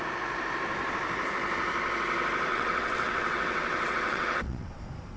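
A steady mechanical drone with an even shimmer, cutting off abruptly near the end. Low wind buffeting on the microphone follows it.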